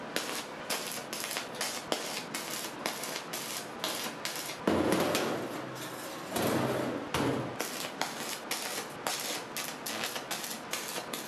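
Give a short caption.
Metalworking on a perforated steel sheet.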